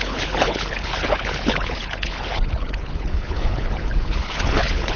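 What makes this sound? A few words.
ocean waves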